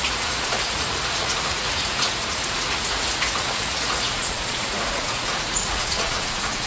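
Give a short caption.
Steady rain falling, with scattered single drops striking close by and the rain growing louder in several spells.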